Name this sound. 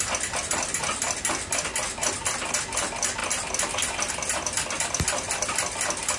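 clock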